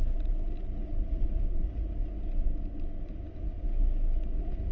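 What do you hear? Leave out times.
Storm wind buffeting a wooden barn owl nest box and its microphone: a deep, gusty rumble that swells and fades irregularly.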